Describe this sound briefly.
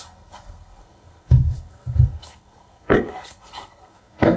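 Nike Air Max Tailwind V sneakers being handled and turned over in cotton-gloved hands: soft rubbing and rustling, broken by a few sharp knocks and dull thumps.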